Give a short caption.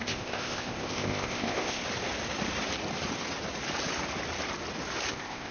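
Shallow mountain stream rushing over stones.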